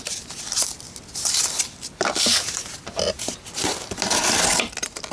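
Corrugated cardboard being handled and sliced with a very sharp Civivi Asticus folding knife: several rasping, tearing strokes, the longest and loudest about four seconds in.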